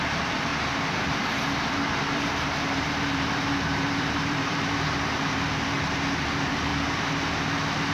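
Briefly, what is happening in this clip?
Irish Rail Commuter diesel multiple unit standing with its engines idling: a steady diesel drone with a constant low hum that neither rises nor falls.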